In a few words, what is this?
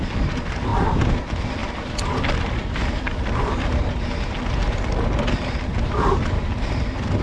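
wind noise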